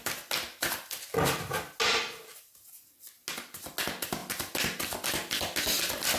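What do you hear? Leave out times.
A deck of tarot cards being shuffled by hand and a card dealt onto the table: quick papery flicks and taps.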